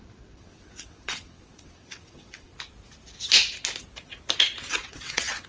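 Small clicks and brief rustles of a liquid lipstick tube and its packaging being handled, with one sharper click about three and a half seconds in.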